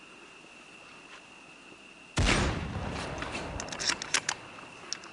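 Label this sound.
gunshot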